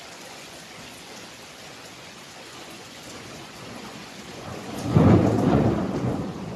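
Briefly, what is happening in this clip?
Steady rain falling through a thunderstorm.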